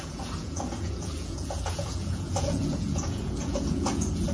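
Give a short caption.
Kitchen work at the counter: a steady rush of running water with scattered short clinks and clacks of dishes and utensils.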